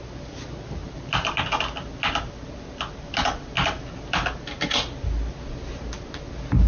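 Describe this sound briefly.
Typing on a backlit mechanical computer keyboard.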